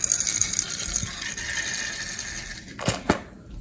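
Contact lens solution squirted from a squeeze bottle into a small plastic shot glass: a steady stream for about three seconds, then two sharp clicks.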